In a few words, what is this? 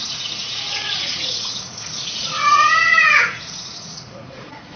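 kitchen faucet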